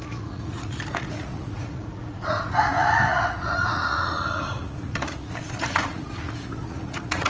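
A rooster crows once, about two seconds in, for roughly two seconds. Around it come a few sharp knocks and clacks of hard, dried lingzhi mushrooms being handled, over a steady low hum.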